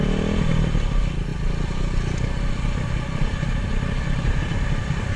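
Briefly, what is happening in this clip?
Dirt bike engine running while the bike rides along a trail, the revs rising and falling with the throttle.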